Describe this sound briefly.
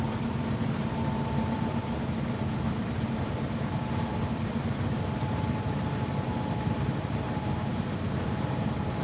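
Indesit IDC8T3 8 kg condenser tumble dryer running: a steady motor-and-fan hum, with a faint higher whine that wavers a little in pitch.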